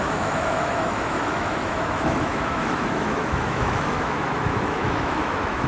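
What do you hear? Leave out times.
Wind buffeting the microphone over the fading rumble of a double-deck regional train that has just passed.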